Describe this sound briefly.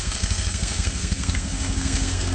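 Eggs and vegetables sizzling in a hot wok over a gas burner.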